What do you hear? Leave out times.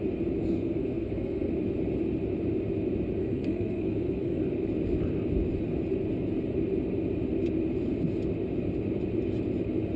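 Steady cabin rumble of a Boeing 747-400 taxiing, its General Electric CF6 engines at idle thrust heard through the fuselage from a window seat over the wing.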